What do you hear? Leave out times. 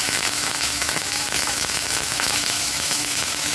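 Ground pork sizzling in a stainless steel frying pan, with a metal spatula scraping and clicking against the pan as the meat is stirred.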